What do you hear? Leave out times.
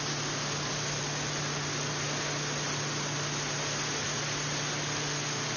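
Towing motorboat's engine running steadily at speed, one constant low tone under a loud rush of wake spray and wind.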